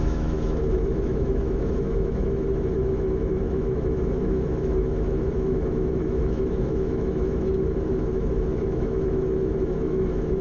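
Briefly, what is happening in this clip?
Bombardier Q400's Pratt & Whitney PW150A turboprop and propeller droning loudly and steadily, heard from inside the cabin while the aircraft taxis.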